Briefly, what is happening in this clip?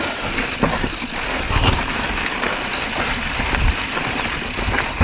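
Mountain bike ridden over a rocky trail: steady rushing tyre and riding noise, with scattered sharp knocks and rattles as the bike goes over bumps.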